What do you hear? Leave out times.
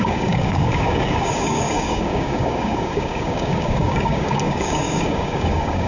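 Muffled underwater sound picked up by a submerged camera: a steady dull wash of water.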